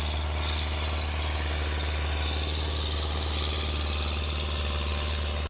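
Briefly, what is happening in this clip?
Old farm tractor engine running steadily under load while pulling a tillage implement through the field.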